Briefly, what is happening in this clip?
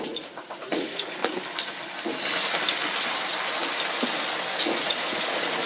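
Raw pieces of arbi (taro root) going into hot mustard oil in a nonstick pan, with scattered knocks as they land.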